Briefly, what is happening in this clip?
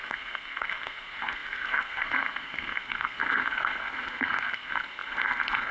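Water splashing and gurgling as an inflatable stand-up paddleboard is paddled along a river: a continuous wash of small splashes and drips with frequent short, irregular clicks.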